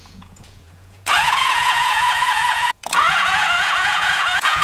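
1983 Honda Magna's liquid-cooled V4 engine fires up about a second in and runs loud and steady. This is its first start after a carburettor rebuild, fed from a remote fuel bottle.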